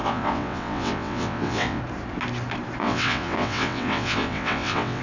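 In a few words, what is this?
cardboard box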